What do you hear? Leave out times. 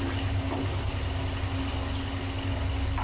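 Thick chicken gravy simmering and bubbling in a nonstick pan while being stirred with a wooden spatula, with a few faint scrapes. A steady low hum runs underneath.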